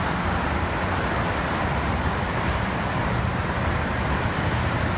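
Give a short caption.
Road traffic on a city street: a steady rumble of car and truck engines and tyres.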